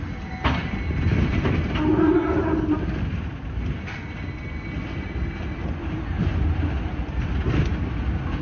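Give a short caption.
Hong Kong double-decker electric tram running over street track, heard on board: a steady low rumble of wheels and motor, with sharp clicks as the wheels cross rail joints and points, and a thin high wheel squeal now and then as it rounds the curves into the terminus loop.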